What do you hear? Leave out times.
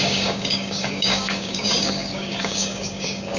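A metal fork clinking and scraping against a ceramic plate of pasta and chicken.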